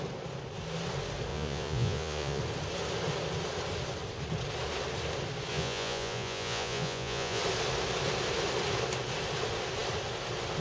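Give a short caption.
Heavy rain falling on a car's roof and windshield, heard from inside the cabin as a steady rush of noise.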